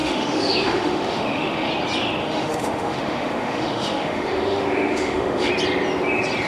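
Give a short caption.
Outdoor street ambience: birds chirping in short, repeated high notes over a steady background hum.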